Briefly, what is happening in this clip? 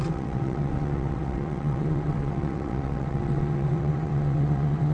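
Airbus A320-200 jet engines at takeoff thrust, heard from inside the cabin during the takeoff roll: a loud, steady drone with a few held hums over a low rushing noise.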